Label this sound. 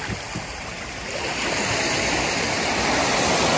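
ocean waves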